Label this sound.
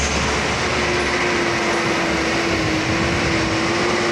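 truck engine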